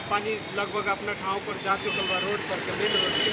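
Busy street traffic with motorcycles and rickshaws passing and people talking. A vehicle horn sounds briefly near the end.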